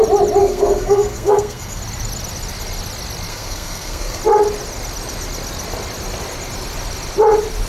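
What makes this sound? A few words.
dog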